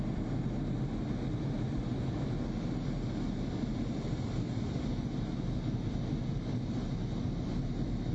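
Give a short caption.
Steady noise of a MiG-29's twin turbofan engines and rushing air inside the cockpit as the jet climbs.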